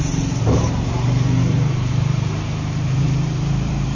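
A steady low motor hum, like an idling vehicle engine, with a brief rustle of cloth being shaken out near the start and a single light knock.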